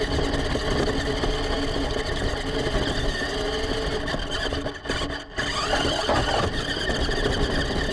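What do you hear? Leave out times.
Small RC crawler's electric motor and gearbox whining steadily under drive, picked up close through the chassis.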